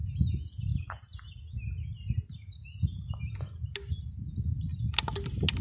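Outdoor ambience: a low wind rumble with faint, scattered bird chirps. A quick cluster of sharp clicks and crackles comes about four and a half seconds in.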